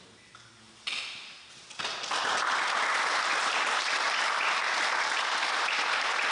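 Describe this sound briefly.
Audience clapping.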